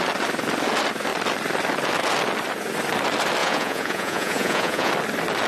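CH-53E Super Stallion heavy-lift helicopter hovering low overhead with a Humvee on an external sling load: a dense rushing roar of rotor and downwash that rises and falls, with the downwash buffeting the microphone.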